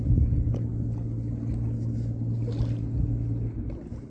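Boat engine droning steadily at a low pitch, dropping away near the end, with a few light knocks over it.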